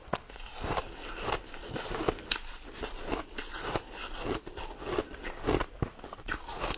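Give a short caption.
Biting and chewing a frozen chunk of colourful shaved ice: a dense, unbroken run of crisp crunches.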